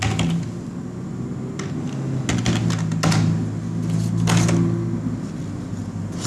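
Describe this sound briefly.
Typing on a computer keyboard: irregular runs of key clicks with a few single, harder presses.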